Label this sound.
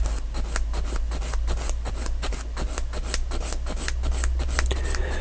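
sanding stick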